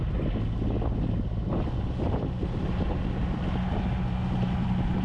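54 hp Yanmar diesel inboard of a sailing yacht being throttled up from about 1,200 toward 1,800 RPM: its hum rises in pitch over the first few seconds, then runs steady. Wind buffets the microphone throughout.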